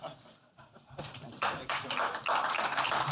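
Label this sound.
audience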